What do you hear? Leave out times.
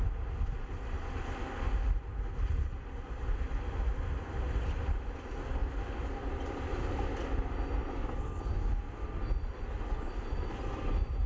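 Heavy earthmoving machinery working: a large diesel engine runs steadily with a deep rumble.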